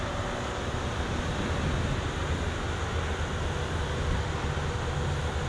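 Tracked soil-nail drilling rig running steadily, its engine and hydraulics making a low rumble.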